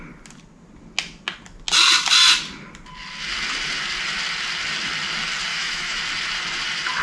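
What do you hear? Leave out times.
Motorized Lego crane running in repeated spurts: small electric motors whirring through plastic gears as the hoist winds the hook up and lowers it again, with short stops between runs.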